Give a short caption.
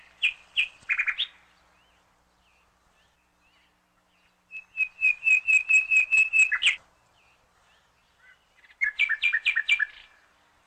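A small bird chirping in three short bursts of quick, repeated high notes.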